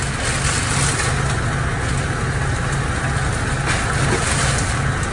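Ham frying in a pan on the stove, sizzling over a steady low hum, while a plastic bread bag rustles as slices are taken out.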